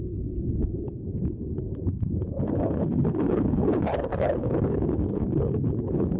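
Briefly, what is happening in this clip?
Swollen stream in spate heard from underwater: a dense, muffled low rumble and gurgle of churning water and bubbles.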